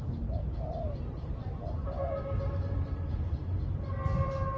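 Spotted dove cooing in short rising-and-falling notes. From about one and a half seconds in, a long steady horn-like tone sounds over a low rumble.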